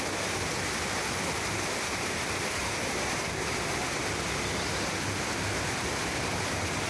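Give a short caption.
Fast-flowing creek water rushing steadily, an even hiss with no breaks.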